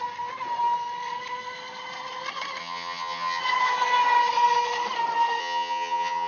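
A motorboat engine running at a steady high pitch, getting louder about four seconds in, with a few sharp clicks over it.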